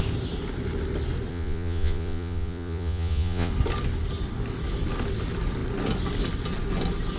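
A road bike riding across a dirt arena floor: a steady low rumble of the tyres rolling and air moving past the microphone, with a faint steady hum and a few sharp clicks and rattles from the bike.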